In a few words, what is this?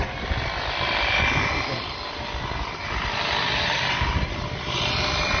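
branch cutting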